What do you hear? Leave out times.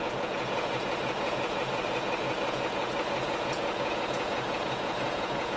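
Large multi-cylinder stationary engine running steadily at idle, a loud even drone.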